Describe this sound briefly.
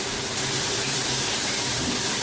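Steady hiss of running water in a bathroom.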